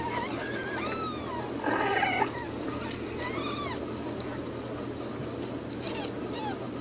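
Newborn Ragdoll kittens mewing: a run of short, thin mews that rise and fall in pitch, the loudest about one and a half seconds in, then a few fainter mews near the end.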